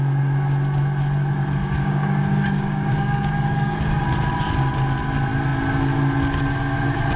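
Mazda MX-5 race car's four-cylinder engine heard from inside the cockpit, running loud under power at a mostly steady pitch, with road and wind noise beneath it.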